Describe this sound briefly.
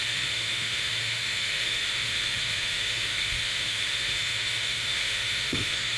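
Steady background hiss with a faint high whine, and a few faint knocks as a pop filter's gooseneck and clamp are handled in foam packing.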